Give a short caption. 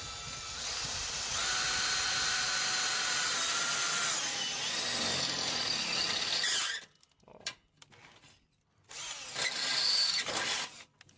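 Power drill boring a hole for a rivet nut insert: the motor winds up and runs steadily under load.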